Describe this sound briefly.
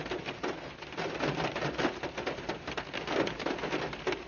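Rain falling on a car's roof and windshield, heard from inside the car.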